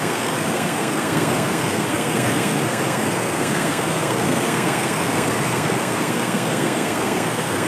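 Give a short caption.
Flowing river water, a steady even rushing with no breaks.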